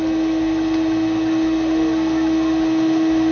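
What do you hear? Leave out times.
Plush-toy stuffing machine running steadily, its blower motor humming over a rush of air as it blows fibre filling into a stuffed toy.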